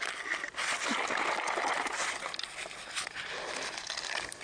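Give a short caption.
Plastic ration packaging crinkling and being handled as rubbish goes into a bag.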